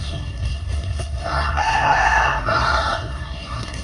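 A rooster crowing once, one long call of about two seconds in the middle that falls off at the end, with faint small-bird chirps before it.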